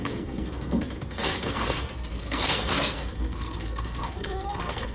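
Shopping cart with a plastic basket on a metal frame being pushed along, its wheels and frame rattling and clicking, with two louder rattling surges about a second and a half and two and a half seconds in.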